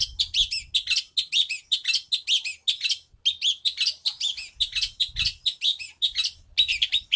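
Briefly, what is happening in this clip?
Long-tailed shrike (cendet) calling.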